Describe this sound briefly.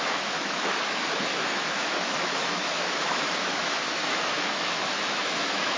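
Steady rush of a waterfall, an even roar of falling water with no breaks.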